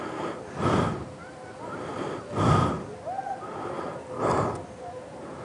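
A person breathing close to the microphone: three short breaths about two seconds apart over quiet background.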